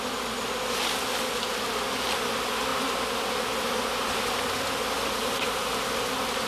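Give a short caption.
A dense, steady hum of many honey bees buzzing in flight around their opened colony, a colony stirred up by having its comb handled and bees shaken out.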